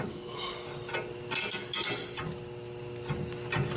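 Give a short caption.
Wrench on a nut welded onto a broken-off stainless bolt in an exhaust manifold, worked back and forth to free the seized bolt: irregular metal clicks and clanks, in clusters, over a steady hum.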